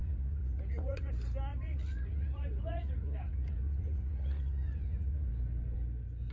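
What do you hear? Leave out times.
Performers talking at a distance, their voices carried over a steady low rumble.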